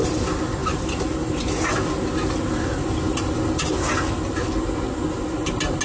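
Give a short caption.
Spoon stirring and scraping in a cooking pot, with sharp clinks scattered throughout, over a steady hum.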